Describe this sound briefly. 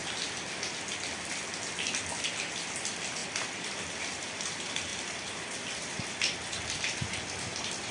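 Heavy rain falling steadily and splashing on wet ground, with many sharp drop ticks.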